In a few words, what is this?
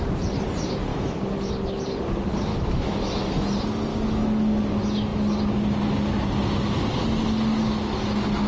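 engine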